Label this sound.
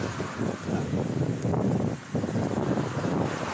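body strikes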